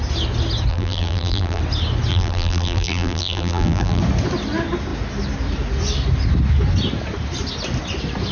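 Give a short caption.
Aviary birds: many short high chirps throughout.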